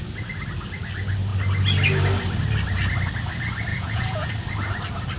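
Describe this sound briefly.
A flock of Muscovy ducks making soft, quick chirping calls, a steady run of short high notes.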